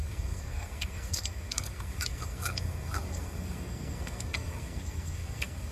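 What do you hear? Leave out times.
Close chewing of grilled pork ribs and rice eaten by hand: scattered sharp mouth clicks over a steady low rumble.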